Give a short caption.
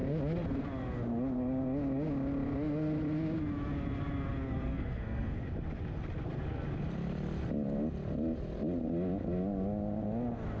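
Dirt bike engine heard up close from the rider's own bike, its pitch climbing and dropping again and again as the throttle is opened and closed and the gears change around the track.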